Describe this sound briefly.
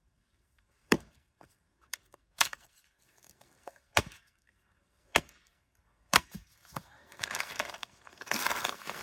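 Gear being handled in a pickup truck bed: rattling and knocks as a bed slide and storage drawers are moved.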